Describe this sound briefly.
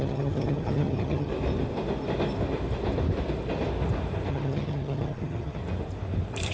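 Distant train running across a steel girder railway bridge: a steady rumble of wheels on the bridge.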